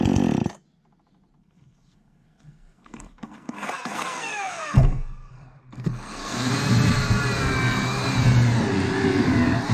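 A Husqvarna 135 two-stroke chainsaw runs at high revs and cuts off suddenly about half a second in. After a quiet gap, a Florabest FKS 2200 electric chainsaw whirs and saws through a log from about five and a half seconds in, its pitch wavering under load.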